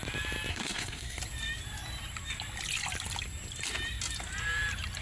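Water trickling and splashing as hands stir and lift sliced potatoes in a steel pot of rinsing water. Two sharper splashes stand out, about a second in and again near four seconds.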